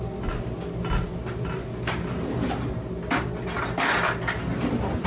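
Kitchen room tone with a few light knocks, then a sharp clatter of kitchenware near the end.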